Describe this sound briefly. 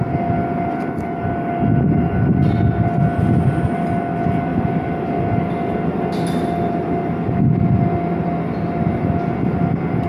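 Shizuoka Railway A3000-series electric train standing at the platform, its onboard electrical equipment giving a steady high whine over a low, uneven rumble.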